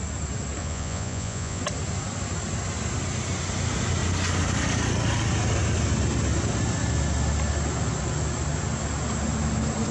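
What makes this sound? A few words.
background noise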